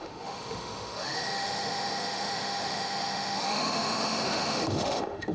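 Cordless drill running into the corner of a wooden frame. Its motor whine rises as it spins up, holds steady, then steps up in speed about three and a half seconds in. A loud rattling burst near the end cuts it off.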